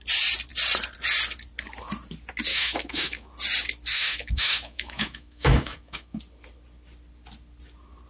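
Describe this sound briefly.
Plastic trigger spray bottle misting water onto houseplants.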